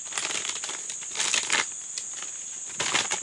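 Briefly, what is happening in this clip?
Steady high-pitched chorus of insects, with three short bursts of rustling and crinkling on top.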